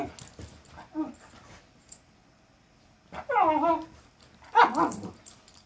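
A white fluffy puppy barking in play, about four short high calls that fall in pitch, the two loudest a little past halfway.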